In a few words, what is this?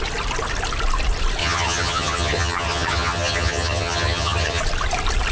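running water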